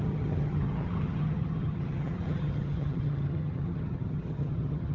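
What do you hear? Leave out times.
Street traffic dominated by motorcycle and scooter engines idling and passing at a junction: a steady low rumble.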